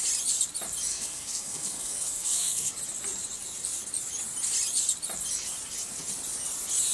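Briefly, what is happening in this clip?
A roosting colony of greater mouse-eared bats calling: many high-pitched squeaks and twitters at once, making a continuous chatter that swells and fades, with a few sharp clicks.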